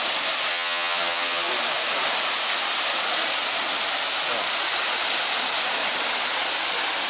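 Waterfall pouring into a rock pool: a steady hiss of falling water.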